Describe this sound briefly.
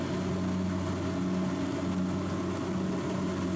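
Kubota DC-70 combine harvester's diesel engine running steadily at working speed while the machine cuts rice.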